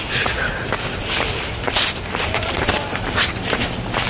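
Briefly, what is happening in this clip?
Footsteps of a person walking on an asphalt path, heard as a string of irregular soft ticks.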